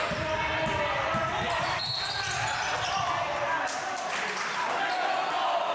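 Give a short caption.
Echoing gym sound of a basketball game: voices of players and spectators talking and calling out, with a basketball bouncing on the hardwood floor.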